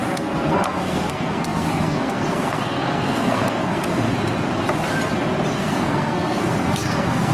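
Steady street traffic noise, with a few short scrapes and taps of a knife shaving the soft husk of a young coconut.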